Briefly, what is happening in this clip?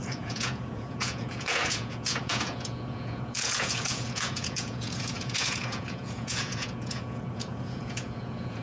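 Irregular clicks and taps of kitchen utensils and dishes being handled during food preparation.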